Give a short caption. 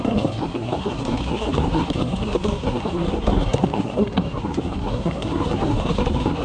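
Mountain bike descending a rough dirt trail: the tyres and frame rumble and rattle over the ground without a break.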